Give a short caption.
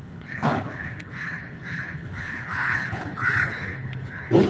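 Crows cawing, a run of harsh calls in quick succession.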